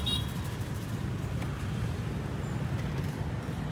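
Street traffic on a busy city road, motorbikes and cars passing, heard as a steady low rumble. A brief high-pitched tone stops within the first half second.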